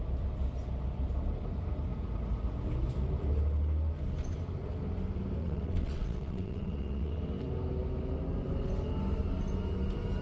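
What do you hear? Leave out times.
Cabin noise inside a 2012 New Flyer D40LFR city bus on the move: the Cummins ISL9 diesel engine and Allison transmission running with a steady low rumble and road noise, and a few sharp rattles.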